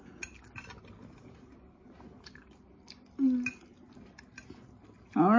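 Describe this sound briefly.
Metal forks clicking and scraping against a ceramic plate of noodles, with soft chewing. A short vocal sound.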